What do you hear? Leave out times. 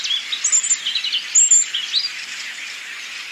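Flock of starlings chattering at a reedbed roost: a dense, continuous mass of overlapping calls.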